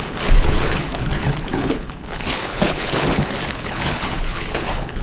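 Packaging rustling and crinkling as a puppet is handled and pulled out of it, with a single knock about half a second in.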